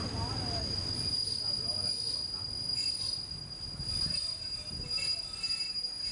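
Passenger train slowing into a station, its brakes and wheels giving a steady high squeal over the low rumble of the running gear. More squeal tones join about halfway through.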